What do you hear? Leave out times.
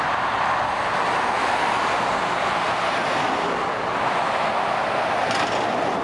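Steady motorway traffic.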